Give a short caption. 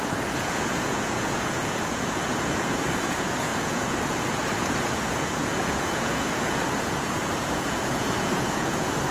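Steady rush of a fast river running over rapids and boulders.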